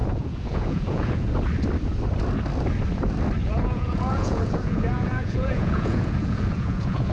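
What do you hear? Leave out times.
Heavy wind buffeting the camera microphone, with water rushing along the hull of a heeled sailboat under way.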